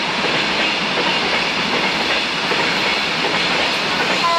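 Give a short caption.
Loaded covered goods wagons of a freight train rolling past at speed: a steady, loud rumble and rattle of wheels on rail joints.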